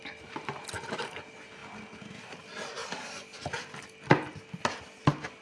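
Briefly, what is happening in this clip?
Cardboard packaging being handled.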